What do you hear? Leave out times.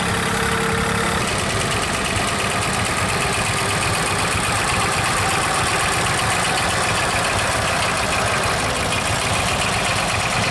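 Diesel engines of vintage tractors running steadily as they drive past one after another.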